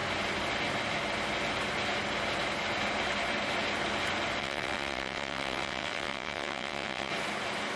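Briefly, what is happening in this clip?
Metal lathe running steadily, its chuck spinning a round bar while a drill held in the tailstock chuck bores into the bar's end.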